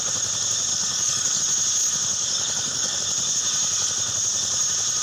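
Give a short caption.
Boeing CH-47 Chinook tandem-rotor helicopter running on the ground, its twin turboshaft engines giving a steady high turbine whine over a low rumble as the rotors turn slowly.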